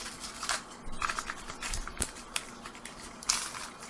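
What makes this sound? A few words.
foil wrapper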